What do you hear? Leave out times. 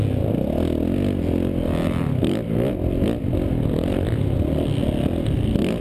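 Yamaha 450 four-stroke single-cylinder motocross bike engine being ridden hard, revving up and down again and again as the throttle is opened and closed, with wind rushing over the helmet-mounted microphone.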